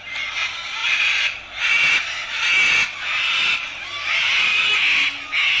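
White cockatoo calling: a series of short, loud calls, a little more than one a second.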